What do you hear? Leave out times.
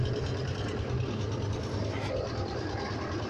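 An engine running steadily with a constant low hum under general construction-site noise.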